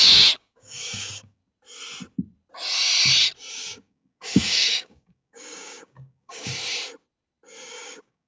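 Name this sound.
barn owl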